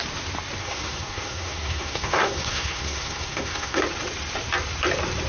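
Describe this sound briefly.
Scattered light clicks and taps of hand work at the starter motor's wire terminal, over a steady high hiss.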